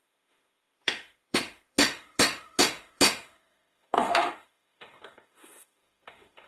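Hammer striking a small metal bracket held in a bench vise, tapping its bend to a slightly steeper angle: six quick sharp blows about half a second in, then a longer knock and a few light clinks of tool on metal.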